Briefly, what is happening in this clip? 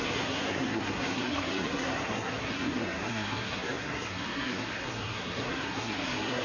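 Double-stack container train cars passing at speed: steel wheels running on the rails in a steady, loud rumble.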